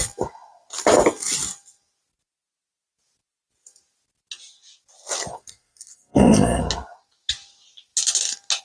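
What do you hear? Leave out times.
Metal hand tools and sockets clinking and clicking in a scattered series of short knocks.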